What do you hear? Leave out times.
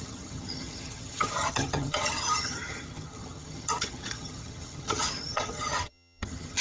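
Wooden spatula scraping and knocking against a nonstick frying pan as fried dried red chillies are lifted out of the oil.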